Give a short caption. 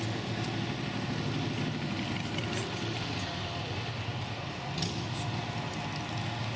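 Large river towboat's diesel engines running with a steady low rumble, laboring under the load of a heavy barge tow pushing upstream.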